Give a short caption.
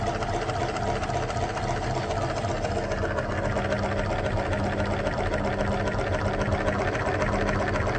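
Motor-driven meat grinder running steadily with a steady hum while it grinds ice cream bars into a runny paste.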